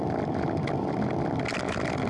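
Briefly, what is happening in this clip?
Wind rushing over the microphone of a camera mounted on a moving bicycle, with tyre and road noise underneath, steady in level. Scattered brief rattles from the bike and mount on the road surface.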